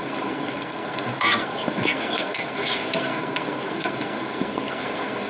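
Spoon clinking and scraping against a pot or bowl as soup is stirred and served: a sharp clink about a second in, a few lighter clinks after it, and one more near the end.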